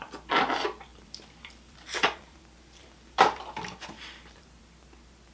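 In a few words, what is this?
slurping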